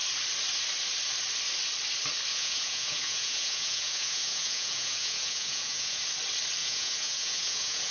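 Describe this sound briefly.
Flour-dredged grey snapper steaks frying in hot oil in a pan: a steady, loud sizzle, with a few faint clicks.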